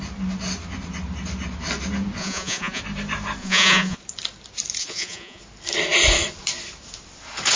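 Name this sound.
latex prosthetic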